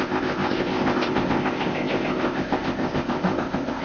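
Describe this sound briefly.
Steam locomotive working a train, its exhaust beats coming fast and regular.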